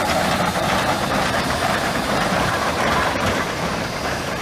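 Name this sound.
steam train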